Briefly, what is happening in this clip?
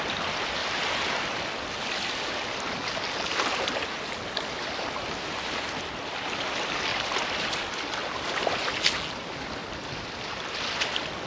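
Small waves washing in and breaking over a flat reef rock shelf, a steady wash that swells in soft surges.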